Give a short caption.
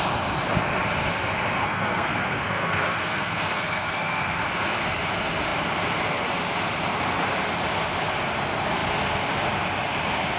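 Alaska Airlines Boeing 737-900's twin CFM56 turbofan engines running at taxi power as the jet rolls along the taxiway: a steady jet roar and whine.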